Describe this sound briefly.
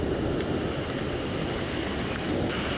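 Mountain stream rushing steadily.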